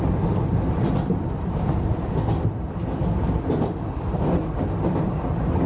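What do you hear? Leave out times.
Enshu Railway 2000 series electric train running along the line, heard from inside the front cab: a steady rumble of wheels on the rails.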